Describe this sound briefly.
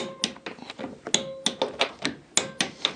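Irregular run of sharp metallic clicks and taps, a few of them ringing briefly, as a torque wrench and socket are worked on a front-suspension nut.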